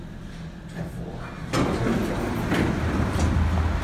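Otis traction elevator car with a low steady hum, then a sudden clunk about two seconds in as its doors slide open, followed by a steady rush of noise.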